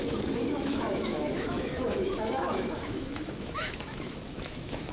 Osnabrück Hbf, Deutschland - station ambience
Osnabrück Hauptbahnhof, waiting for departure, main station ambience
(Sony PCM D50, OKM2)
Osnabrück, Germany, 5 April 2019, 17:55